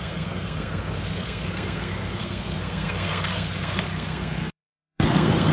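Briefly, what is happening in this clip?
A steady low mechanical hum with background hiss, like a running engine.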